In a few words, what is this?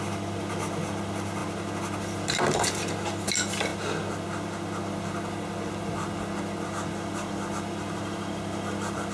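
pencil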